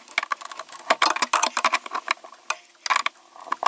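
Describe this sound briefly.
Rapid, irregular metallic clinks and scrapes of pliers working on a brass shower drain flange.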